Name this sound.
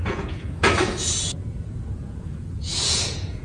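barbell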